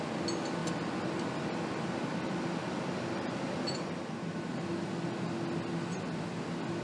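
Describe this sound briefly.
Steady factory machinery hum with a few light metallic clinks of steel connecting rods and gauges being handled at a measuring bench.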